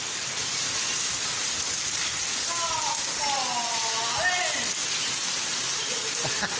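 Heavy rain pouring steadily onto a wet paved lane full of puddles.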